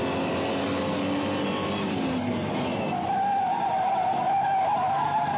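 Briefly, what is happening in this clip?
Opel Commodore GS/E's straight-six engine running hard, its revs rising and falling.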